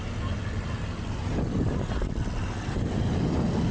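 Motorized fishing boat's engine running steadily while the boat is under way, mixed with rough rushing noise of wind and water, a little louder from about one and a half seconds in.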